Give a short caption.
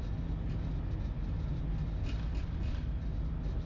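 Running noise inside a locomotive cab on the move: a steady, heavy low rumble from the locomotive and its wheels on the track, with a few sharp knocks scattered through it.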